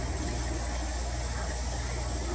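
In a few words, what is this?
machine hum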